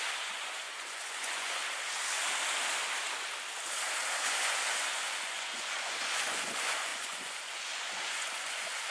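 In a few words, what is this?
lake waves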